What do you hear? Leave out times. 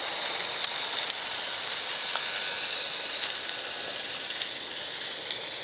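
Catatonk live-steam Shay locomotive model running, a steady hiss of steam with a scatter of light clicks and ticks from its running gear.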